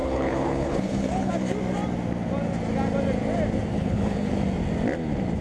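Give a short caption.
Several dirt bike engines running and revving close by, many overlapping rises and falls in pitch.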